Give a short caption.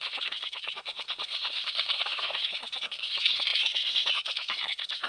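Black stork nestlings begging for food as a parent lands at the nest.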